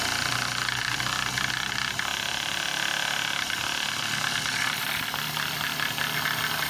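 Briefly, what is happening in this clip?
Stuart 10V single-cylinder vertical steam engine running flat out on 25 PSI steam, its exhaust beats coming too fast to count and blending into a steady hiss through the chuff pot.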